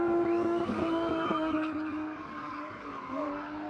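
BMW M20 inline-six engine held at high revs while a spinning car's tyres screech, the revs dipping briefly about one and a half seconds in and again after about three seconds.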